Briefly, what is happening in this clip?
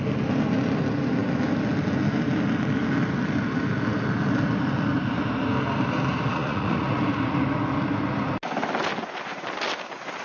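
Steady aircraft engine noise on a carrier flight deck.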